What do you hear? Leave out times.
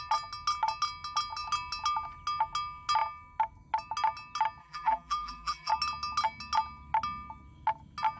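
A metal livestock bell on a grazing water buffalo clanks in irregular runs of quick strikes, separated by short pauses. It rings at the same bright pitch each time.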